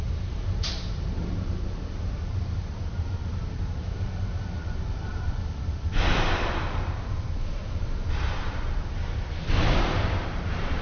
inner yard window, Piazza Cornelia Romana, Trieste, Italy - sunday night